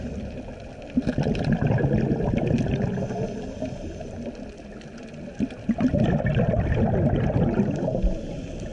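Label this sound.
scuba bubbles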